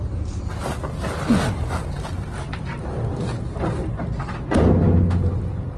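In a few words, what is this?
dryer drum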